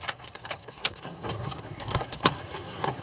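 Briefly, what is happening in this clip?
Scattered small clicks and rattles from a stopped Toyota car.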